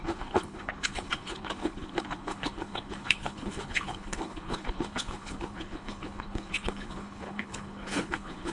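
Close-miked eating of chewy stir-fried sea snail strips: irregular wet chewing and mouth clicks, with chopsticks tapping on the plate, over a faint steady hum.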